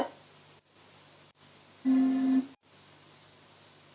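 Television sound chopped into fragments as cable channels are switched: a short snatch of audio, then a steady held tone for about half a second, with brief silent dropouts between channels.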